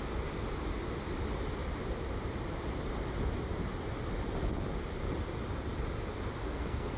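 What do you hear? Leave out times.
Floodwater released through a dam's open floodgates, gates raised twelve feet: a steady, heavy rush of churning white water with no letup.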